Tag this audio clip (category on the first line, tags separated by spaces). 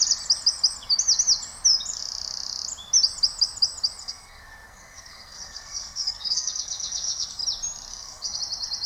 Soundscapes > Nature
meadow soundscape alice-holt-forest phenological-recording nature natural-soundscape field-recording